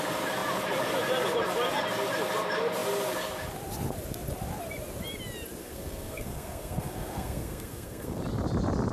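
Street workshop ambience: a steady machine hum with voices in the background. About three and a half seconds in it changes abruptly to outdoor wind noise with a few faint bird chirps, growing louder near the end.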